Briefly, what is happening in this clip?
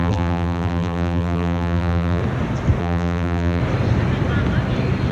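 Tennis crowd murmur on an old television broadcast over a steady low hum.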